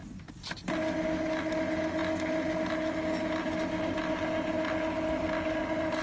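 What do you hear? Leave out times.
Epson L3150 ink-tank printer's internal motor running a steady pitched whine during a Power Cleaning cycle, which draws ink through the tubes and print head to clear clogged nozzles.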